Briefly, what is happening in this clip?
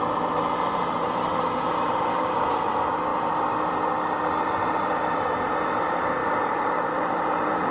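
Radio-controlled scale model vehicle's motor running, its pitch rising and falling again and again with the throttle.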